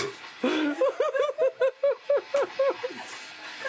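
People laughing in a quick run of short ha-ha pulses, with a short noisy burst near the start.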